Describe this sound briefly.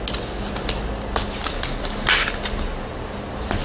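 Light, scattered clicks and taps of trading cards and a clear plastic card sleeve being handled at a desk.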